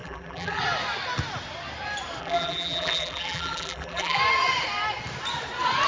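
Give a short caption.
Indoor volleyball rally in a large hall.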